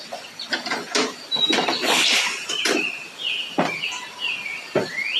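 Wild songbirds chirping faintly around a bird feeder, short high notes with a few quick rising chirps near the end. Several sharp clicks come in between, louder than the birdsong.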